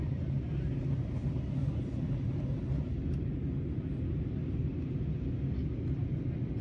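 Steady low rumble of an Airbus A320-family airliner in flight, jet engines and airflow heard from inside the passenger cabin.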